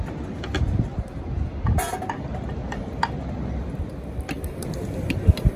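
Tongs and a wooden spatula clicking and scraping against a small titanium pan as garlic slices are set into the oil, with one louder scrape about two seconds in and a few sharp ticks near the end, over a low wind rumble.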